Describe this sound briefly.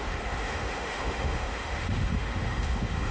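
Handheld hair dryer running steadily with a constant motor whine while blowing into a Siberian husky's coat.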